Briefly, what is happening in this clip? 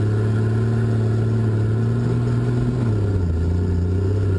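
Diesel engine of a Cat 627 scraper running loud as it hauls dirt, heard from the cab. Its pitch drops and comes back up several times.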